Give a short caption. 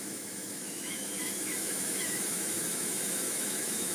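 Miele Blizzard CX1 cylinder vacuum running on its newly fitted 1600-watt replacement motor.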